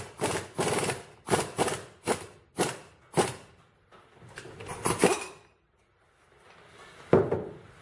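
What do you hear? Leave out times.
A quick series of sharp metal knocks and clanks.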